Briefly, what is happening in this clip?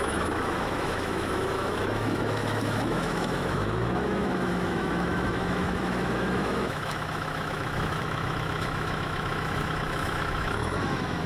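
Kubota M6040 SU tractor's four-cylinder diesel engine running under load as it pulls a disc harrow through wet paddy mud. Its pitch shifts up and down several times.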